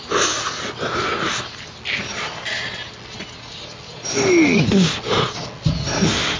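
A man breathing hard in quick, forceful breaths while straining through a set of machine biceps curls, with louder strained grunts falling in pitch about four and a half seconds in.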